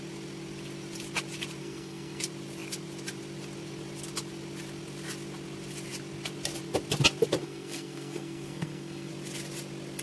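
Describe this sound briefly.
A steady low hum runs throughout, with scattered sharp knocks and clicks from a triggerfish being handled and skinned on a wooden chopping block.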